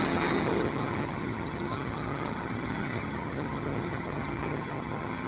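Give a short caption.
Double-stack intermodal freight train rolling past, a steady rumble of wheels on rail.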